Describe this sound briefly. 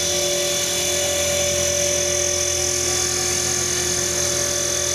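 Align T-Rex 450 XL electric RC helicopter spooling up.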